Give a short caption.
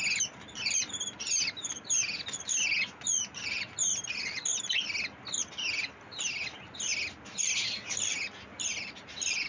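Budgerigar chicks giving their begging calls.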